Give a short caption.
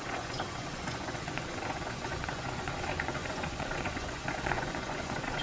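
Aluminium pot of chicken in water boiling steadily on a gas stove: continuous bubbling dotted with many small ticks.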